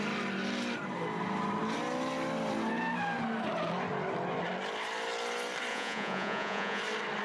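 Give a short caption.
Two Nissan S13 drift cars sliding in tandem, their engines revving up and falling back again and again as they are throttled through the slides, with bursts of tyre squeal and skid noise.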